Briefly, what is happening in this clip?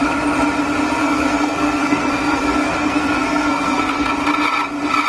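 Drill press running with its bit cutting into a steel railroad spike clamped in the vise.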